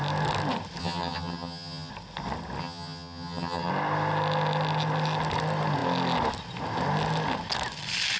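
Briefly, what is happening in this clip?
Jet ski engine running at sea, its pitch rising and falling over and over as the throttle is worked and the hull rides the waves, under a steady rush of water and wind. Sharp slaps of water and spray hit the hull and camera now and then.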